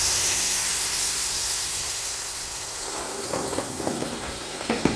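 Air hissing out of a fat-bike inner tube through the opened valve as the tyre deflates, the hiss slowly fading. Light clicks of hands on the tyre near the end.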